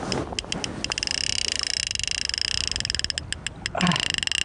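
Fishing reel's drag clicking in a fast, ringing rattle as a large hooked Wels catfish pulls line off. A few single clicks come first, then a long run of about two seconds, a short stutter, and another run near the end.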